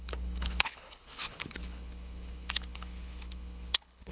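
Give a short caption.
Scattered clicks, taps and knocks of hands handling a plastic battery-powered toy train engine and tender while a battery is fitted, over a steady low hum.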